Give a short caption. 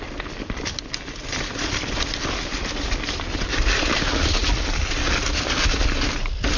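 Mountain bike descending a leaf-covered dirt trail: tyres rolling and crackling through dry leaves and the bike rattling over rough ground, with wind buffeting the action-camera microphone.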